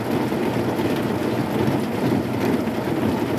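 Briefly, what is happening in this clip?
Heavy rain falling on a corrugated zinc sheet roof: a steady, dense patter that keeps an even level throughout.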